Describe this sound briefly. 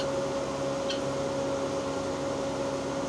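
Electric posho mill (a motor-driven hammer mill) grinding maize into flour, running with a steady hum and scattered sharp ticks.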